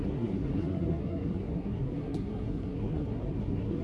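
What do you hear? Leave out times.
Airliner cabin noise heard from a window seat over the wing: jet engines and airflow making a steady low drone during the descent.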